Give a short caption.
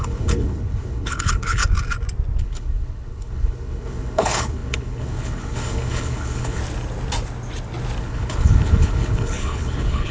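Scattered clicks and taps of a small metal battery post-and-clamp cleaner being handled and set down.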